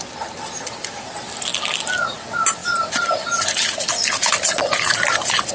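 Metal spoon stirring and mashing a thick batter of lentil paste and gram flour in a stainless steel bowl: wet squelching and scraping, with frequent clicks of the spoon against the bowl.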